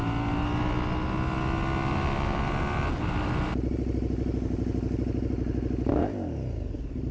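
Motorcycle engine pulling at road speed, its note rising slowly, with wind rush. After an abrupt cut a little past three and a half seconds in, the engine runs at low revs with a pulsing note and gives a short rev that rises and falls near the end.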